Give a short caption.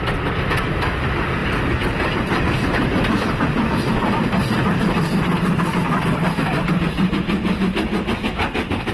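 Steam locomotive working a train of coaches past, its exhaust beats coming in a fast, even rhythm over the running of the train.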